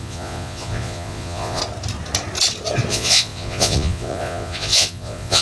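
Plastic toy packaging crackling and snapping in scattered clicks as a piece is worked free, with low bumps of handling noise.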